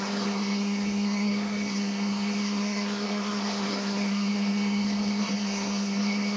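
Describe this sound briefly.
Upright vacuum cleaner running steadily while pushed back and forth over carpet: a strong, even motor hum under a constant hiss of rushing air.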